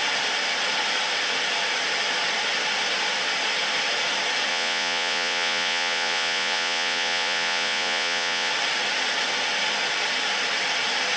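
Static hiss from an old cathode-ray-tube television tuned to an empty channel: a steady, even white noise, bright and thin with almost no bass.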